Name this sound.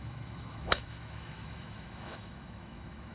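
golf club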